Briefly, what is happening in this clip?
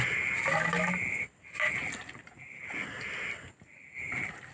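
Wet squelching and clicking of hands scooping masala-marinated chicken pieces from a steel bowl and stuffing them into a green bamboo tube.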